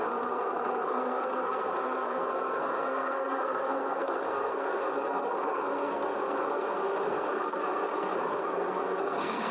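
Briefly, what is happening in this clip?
Cine film projector running with a steady mechanical whirr.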